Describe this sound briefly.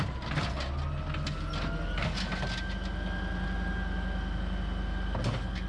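Electric scooter's motor whining, its pitch rising and falling as the speed changes, over steady wind and road rumble.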